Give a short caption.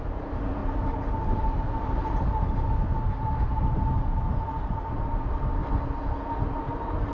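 Wind buffeting the microphone and tyre noise from a bicycle riding along a paved path. A faint steady whine runs underneath and slowly rises and falls in pitch.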